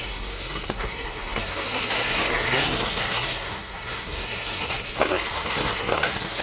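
OSET electric trials bike ridden over packed snow: a steady noise of its electric motor and tyres working through the snow, swelling as it passes close about two and a half seconds in, with a few short crunches later on.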